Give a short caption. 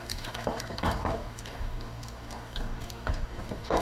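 Hand wire cutters (a crimper/stripper tool) snipping and clicking on a lamp's insulated wires, with scattered small clicks of handling.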